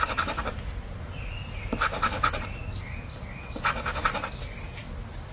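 Edge of a casino chip scratching the coating off a paper scratch-off lottery ticket: three short bursts of quick rasping strokes, a couple of seconds apart.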